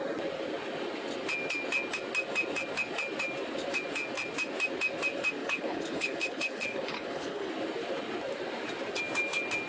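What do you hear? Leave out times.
Hand hammer forging a glowing Damascus steel billet of welded chain mail on an anvil.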